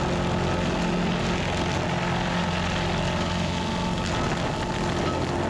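Carlton SP6016TRX stump grinder running steadily, its engine note and the grinding noise of the cutter wheel on a stump holding at an even level.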